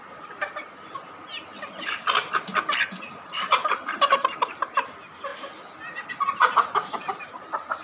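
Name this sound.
chicken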